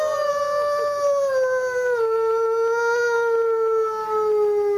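Arctic wolf howling: one long howl, its pitch sliding slowly down over the first couple of seconds and then holding steady.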